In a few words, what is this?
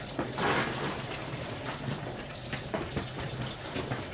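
banana stem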